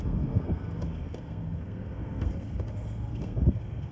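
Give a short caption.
Tennis practice on a hard court.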